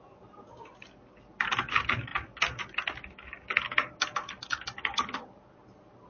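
Computer keyboard typing in quick runs of keystrokes, starting about one and a half seconds in and stopping a little before the end.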